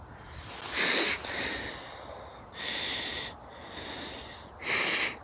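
Two short, sharp breaths close to the phone's microphone, about four seconds apart, each lasting about half a second, with faint hiss between.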